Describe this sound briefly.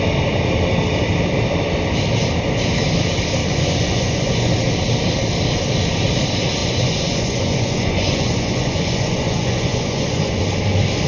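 Queensland Rail EMU electric multiple unit running along the line, heard from inside the passenger car: the steady rumble and rush of wheels on the track.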